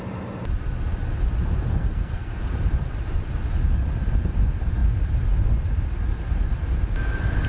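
Wind buffeting the microphone: a heavy, even low rumble that sets in about half a second in. A steady high tone joins near the end.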